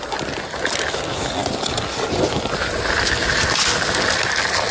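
Riding an electric unicycle fast over a dirt forest trail: wind rushing over the microphone and the tyre rumbling on the ground, with a few sharp knocks from bumps, the loudest near four seconds in.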